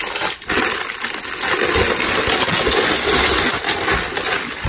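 Clear plastic packaging bag crinkling and rustling as it is handled.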